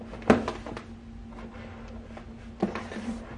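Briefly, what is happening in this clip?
Handling noises of a MacBook Pro's cardboard box being opened.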